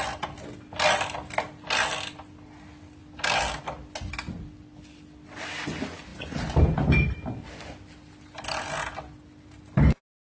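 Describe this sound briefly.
Hand ratchet wrench clicking in quick runs of strokes while bolts are worked at the torque tube and transaxle of a Porsche 944, with a few louder metal knocks.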